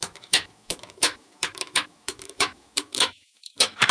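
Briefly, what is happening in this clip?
Magnetic balls clicking as strips of them are snapped onto a panel of balls: a rapid, irregular run of sharp clicks.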